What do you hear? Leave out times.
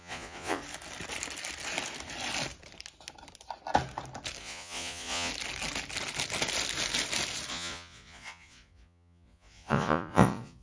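Packaging being opened by hand.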